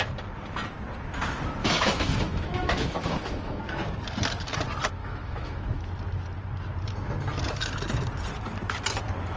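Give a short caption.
Scattered clanks and knocks of scrap metal pieces being handled and set down, over a steady low rumble.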